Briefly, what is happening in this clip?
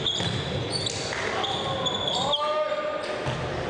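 Basketball game sound in a gym: a ball bouncing on the hardwood under players' and spectators' voices, echoing in the hall.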